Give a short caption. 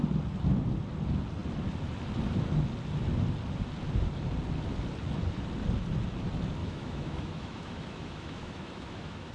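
Heavy rain falling steadily.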